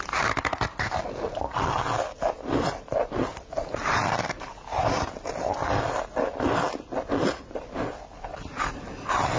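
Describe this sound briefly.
Close-miked biting and chewing of soft freezer frost and snowy ice: squeaky crunches in quick succession.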